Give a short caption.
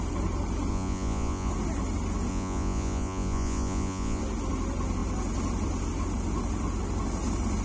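Tractor-driven paddy thresher running steadily under load as rice bundles are fed into it.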